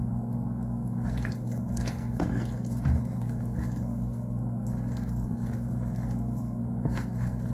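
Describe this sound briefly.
Hand mixing flour and water into a sticky dough in a plastic bowl: soft squishes and scattered light taps over a steady low hum.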